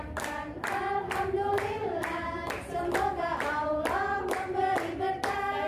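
A group of women singing together and clapping in time, about two claps a second.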